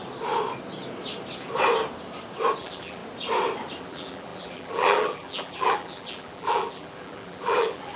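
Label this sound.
breathing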